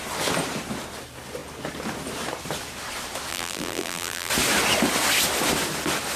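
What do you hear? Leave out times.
Quilted nylon jacket and backpack rustling as the backpack is lifted and shouldered, with scattered light knocks and clicks.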